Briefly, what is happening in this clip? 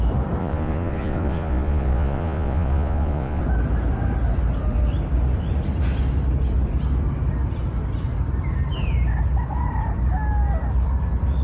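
Outdoor ambience of a steady high-pitched insect drone, with roosters crowing and scattered bird chirps.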